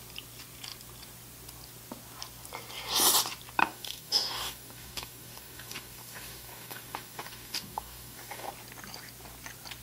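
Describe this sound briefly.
Soft chewing and mouth sounds of someone eating beef and rice, with scattered small clicks of a wooden spoon against a ceramic bowl, over a faint steady low hum.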